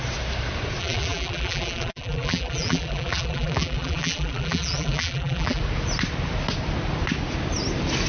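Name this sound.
chopping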